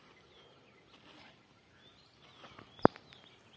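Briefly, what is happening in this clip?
Hoyt Rampage XT compound bow shot.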